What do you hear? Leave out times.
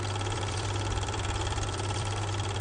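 Super 8 film projector running, a steady mechanical whirr over a constant low hum.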